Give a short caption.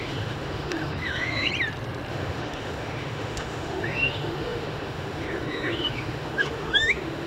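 Tristram's starlings calling: many short, rising whistles, one after another, with softer lower notes beneath.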